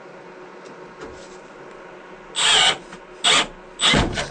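Cordless drill driving a truss head screw into aluminum wall cladding in three short bursts, the last one the loudest.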